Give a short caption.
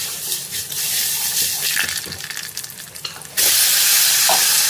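Rice and browned vermicelli frying in a nonstick pan while a silicone spatula stirs them. A few knocks of the utensil come first.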